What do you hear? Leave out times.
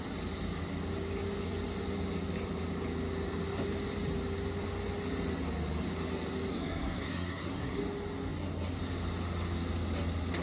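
Caterpillar 320C hydraulic excavator's diesel engine running steadily under digging load, its note drifting slightly as the hydraulics work.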